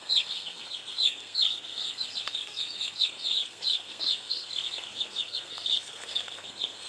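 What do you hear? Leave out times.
A brooder full of young chicks peeping without pause: a dense chorus of short, high cheeps, each sliding downward in pitch.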